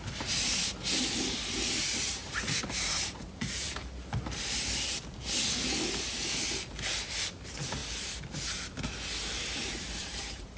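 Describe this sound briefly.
Hands smoothing a sheet of cardstock flat, palms sliding and rubbing over the paper in a run of faint, irregular swishes.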